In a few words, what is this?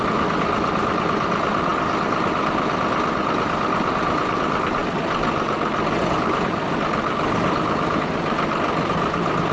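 electric motor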